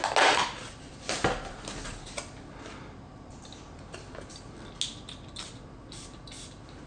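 Paper and cardboard packaging rustled and crinkled as a perfume bottle is unwrapped, followed later by a few short hissing sprays from the perfume atomizer onto a paper card.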